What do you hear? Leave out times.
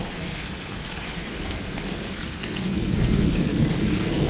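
Steady rain falling in a night thundershower.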